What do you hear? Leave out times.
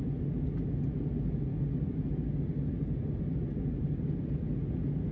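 Airliner cabin noise during the descent: the engines and the rushing air heard from inside the passenger cabin as a steady, low-pitched noise with a constant hum.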